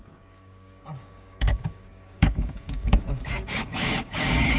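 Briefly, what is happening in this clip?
Cordless drill-driven wire-out tool winding cutting wire through the windshield urethane: bursts of rapid clicking that stop and start several times.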